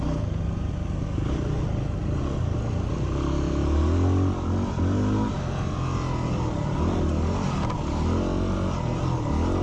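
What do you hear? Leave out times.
Yamaha WR250R's single-cylinder four-stroke engine running under a rider on dirt singletrack, its revs rising and falling as the throttle is worked through the turns.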